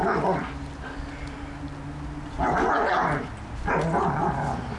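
A dog barking in short bursts while playing: one bark about a third of a second in, then a louder cluster around three seconds in and another around four seconds in.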